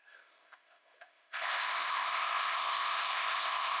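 Mechanism of an AKS-1r 35 mm film camera (Soviet copy of the Bell & Howell Eyemo) starting abruptly about one and a half seconds in and running with a loud, steady whir. It runs evenly, the sign of a camera drive working properly after repair. Before it starts there are only faint handling clicks.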